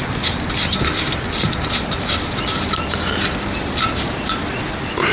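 Small scattered clicks and rubbing as plastic sprayer nozzle caps and fittings are handled and screwed on by hand.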